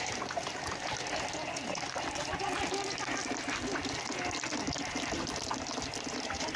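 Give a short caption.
Juice from cooked sugar beets trickling and pouring off a cloth sack squeezed in a wooden beam press into a plastic basin, with fine dripping throughout.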